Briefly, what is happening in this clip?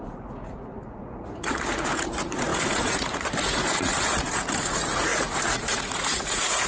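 Brown kraft packing paper crumpling and rustling as hands dig through and unwrap items in a cardboard box, with a few sharp knocks of objects being handled.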